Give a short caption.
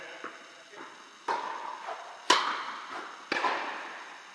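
Tennis serve practice in a large indoor tennis hall: sharp pops of racket strings on ball and softer ball bounces on the court, each ringing out in the hall's long echo.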